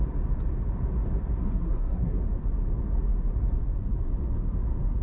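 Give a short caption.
A car driving along a road: a continuous low rumble of engine and road noise, steady throughout.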